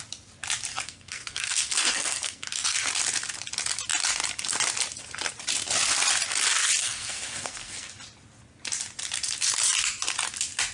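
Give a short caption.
Foil wrappers of Panini Mosaic football card packs being torn open and crinkled by hand, in repeated bursts with short quiet gaps, as the cards are pulled out.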